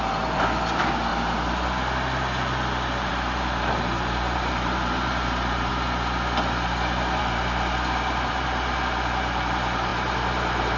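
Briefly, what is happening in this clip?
Chevy C7500 medium-duty truck.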